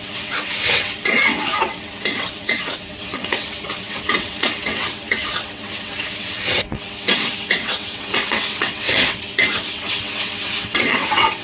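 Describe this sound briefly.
Metal spatula stirring and scraping onion-tomato masala around a kadai, with frequent sharp clicks against the pan over a steady sizzle of frying. The masala is at the stage where the tomato has broken down and the oil separates. A faint steady hum runs underneath.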